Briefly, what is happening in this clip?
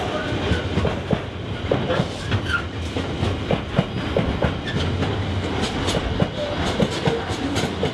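Container wagons of a freight train rolling past, their wheels clattering over the rail joints in a steady run of clicks and knocks.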